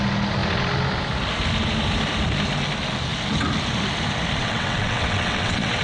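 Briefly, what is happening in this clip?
John Deere 2038R compact tractor's three-cylinder diesel running under load as the front loader scrapes and spreads dirt, with a whining note that rises and falls and a few sharp knocks from the loader and bucket.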